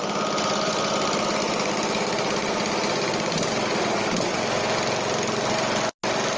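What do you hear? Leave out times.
Briggs & Stratton Intek 15.5 HP OHV single-cylinder lawn tractor engine running steadily.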